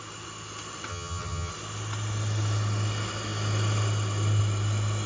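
Steady hiss of steam from a 5-inch gauge live-steam model locomotive that is in steam, under a steady low hum that grows louder about two seconds in.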